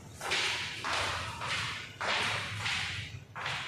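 A person walking away: about six soft, swishing scuffs of footsteps, one every half second or so.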